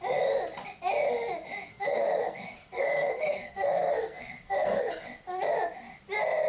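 A baby babbling and laughing in short, repeated bursts, about nine in a row.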